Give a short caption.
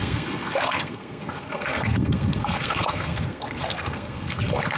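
Shallow seawater sloshing and splashing around a person's legs as they wade, in irregular swishes with small trickling splashes.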